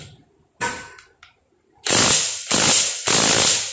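Milwaukee mid-torque cordless impact wrench hammering on a car's wheel nut in short bursts: after a few faint clicks, three loud bursts of about half a second each begin about two seconds in, with a fourth starting at the end, as repeated trigger presses work the nut loose.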